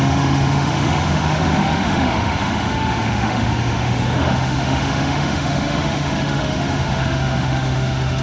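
Engines of a Volkswagen Amarok and a Toyota Land Cruiser pickup running hard at steady high revs, straining against each other through a tow strap, with tyres spinning in loose dirt.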